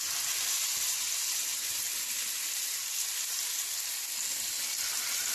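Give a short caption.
Mutton seekh kababs sizzling and crackling as they shallow-fry in hot oil in a pan.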